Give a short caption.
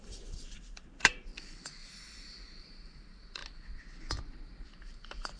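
Camping gear being handled: small clicks and rustling.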